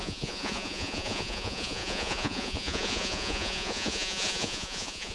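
Orbea Oiz mountain bike rolling down a rough, rocky dirt singletrack: a steady rumble of tyres over dirt and stones, with a constant clatter of small knocks and rattles from the bike as it bounces over the ground.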